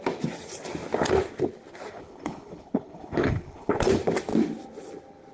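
Pages of a new thick paperback study module being flipped and fanned by hand: a string of irregular paper flaps and rustles.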